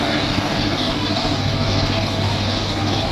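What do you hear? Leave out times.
Homemade engine-driven circular sawmill running and ripping through a mahogany log. A steady engine hum under the hiss of the blade in the wood.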